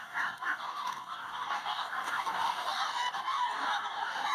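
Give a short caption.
A large mixed flock of geese, ducks and chickens calling all at once, clamouring to be fed: a dense din of overlapping honks and squawks.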